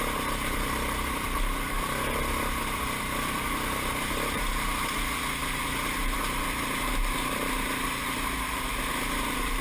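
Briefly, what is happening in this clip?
Dirt bike engine running steadily at low trail speed, heard from a helmet-mounted camera.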